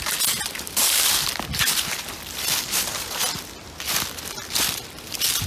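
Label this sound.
footsteps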